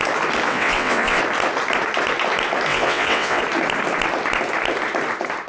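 Audience applauding, with one set of close-by hand claps standing out at a steady beat of about three a second. The applause fades out near the end.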